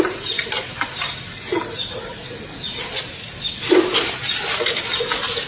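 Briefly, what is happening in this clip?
Rustling in three short bursts, like something pushing through brush, with small birds chirping now and then in between.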